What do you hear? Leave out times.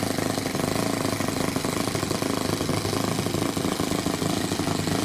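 Toyan FS-S100A miniature single-cylinder four-stroke nitro engine running at a low idle with a steady, rapid chatter. It is running rich on 20% nitro fuel.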